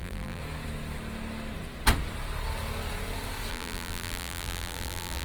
全家便利商店鹿港鹿鼎店, Lukang Township - Outside the store
Outside the store, Road corner, Traffic sound, rain
Binaural recordings, Sony PCM D100+ Soundman OKM II
Lukang Township, 彰22鄉道2號, 19 June 2018